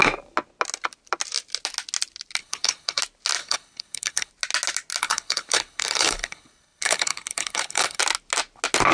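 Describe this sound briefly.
Velcro (hook-and-loop) fasteners ripping apart in repeated crackly bursts as wooden toy fruits and vegetables are sliced apart with a toy knife. A few louder rips stand out among the softer crackling.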